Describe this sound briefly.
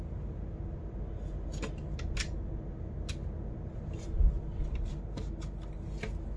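Irregular light clicks and taps of a keyboard being handled during cleaning.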